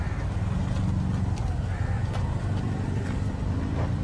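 Steady low rumble of a car engine running close by, with scattered sharp clicks over it.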